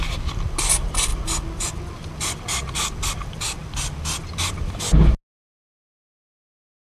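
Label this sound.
spray bottle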